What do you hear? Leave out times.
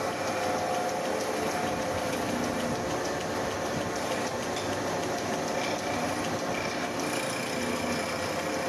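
Wood lathe running steadily with a constant hum, a hand chisel cutting into the spinning wooden spindle.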